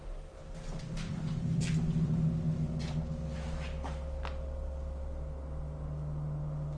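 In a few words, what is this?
footsteps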